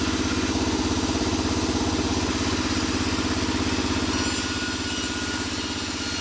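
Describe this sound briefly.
Large sawmill band saw running with a steady hum while its blade rips a wooden plank lengthwise, with extra high hiss at times as the blade cuts.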